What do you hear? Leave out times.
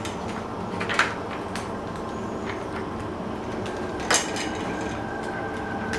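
Kittens at play on a hardwood floor with plastic toys: scattered light clicks and taps.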